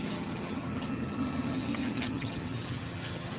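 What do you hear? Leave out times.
An engine running steadily at idle, with scattered light clicks over it.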